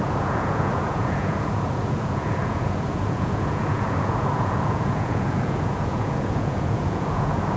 City skyline night wind - - Stereo Out
Field recording of city skyline at night.